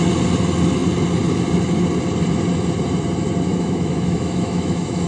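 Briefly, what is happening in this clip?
Engine of a heavy farm machine running steadily at a constant speed, growing gradually fainter.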